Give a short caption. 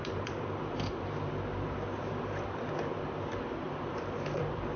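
Small plastic toy pieces being handled and set down, giving scattered light clicks and taps, over a steady low hum.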